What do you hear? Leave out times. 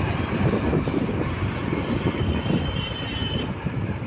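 Motorcycle riding noise: a loud, steady rumble of engine and road noise with wind buffeting the microphone.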